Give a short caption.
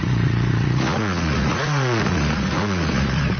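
Yamaha Niken's 847 cc inline-three engine, breathing through an Arrow slip-on exhaust with its dB killer fitted, starts up and idles.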